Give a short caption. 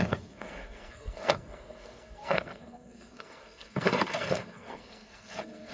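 Irregular knocks and clicks with several short scraping passes, as of hand work with stones and tools on rock and earth; the longest scrape.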